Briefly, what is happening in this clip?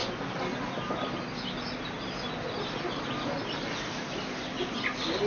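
Hen with newly hatched chicks: faint scattered clucks and thin chick peeps.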